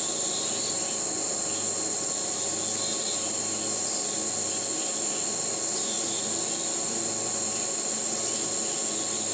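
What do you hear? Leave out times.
Steady, unbroken high-pitched chorus of crickets trilling.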